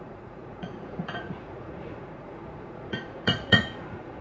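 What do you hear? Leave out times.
Metal spoon clinking against a glass mixing bowl while tossing salad: a handful of sharp clinks.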